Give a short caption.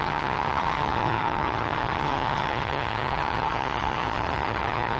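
Steady road-traffic noise.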